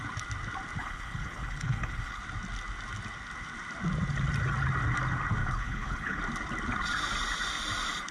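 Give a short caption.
Scuba diver breathing through a regulator underwater: a short hiss as each breath is drawn.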